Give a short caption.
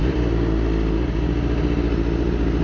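Honda CBR1000RR-R's inline-four engine running on the move, its pitch rising and falling with the throttle.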